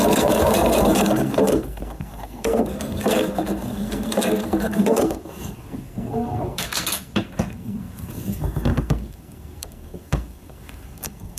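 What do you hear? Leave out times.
Pfaff Quilt Expression 4.2 sewing machine stitching through faux leather and piping in several short runs.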